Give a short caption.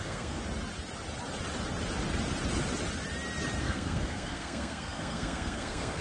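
Heavy swell surf breaking and washing up a sandy beach in a steady rush. Wind buffets the microphone.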